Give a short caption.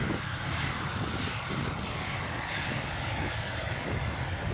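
Jet2 Boeing 737's jet engines at take-off thrust on its take-off roll along a wet runway.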